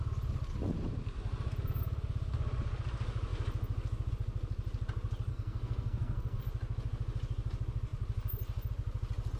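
Motor scooter's engine running slowly at low speed, a steady low, even pulsing beat.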